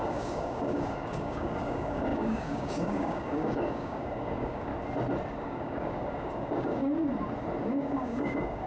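Electric train running along the track, heard from inside the car: a steady rolling rumble with clacks from the wheels and rail joints every second or so.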